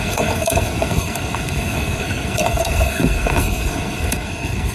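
About half a dozen sharp, scattered clicks and taps from a metal band-type oil filter wrench gripping and turning a new spin-on oil filter as it is hand-tightened.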